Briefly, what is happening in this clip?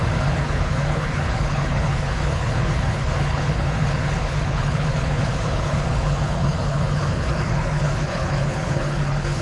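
Steady rush of a laboratory fume hood's exhaust airflow, a low hum under an even noise of moving air.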